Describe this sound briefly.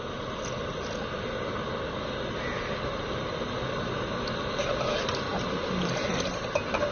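Milky tea boiling hard in an aluminium pot: a loud, steady bubbling hiss with occasional clinks of the metal ladle.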